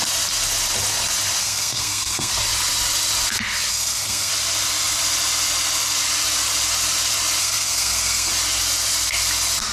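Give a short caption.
A knife slicing cooked chicken on a wooden cutting board, with a few sharp knocks of the blade on the board.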